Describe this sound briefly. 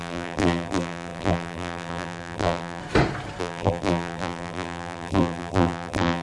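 Potatoes being mashed aggressively by hand.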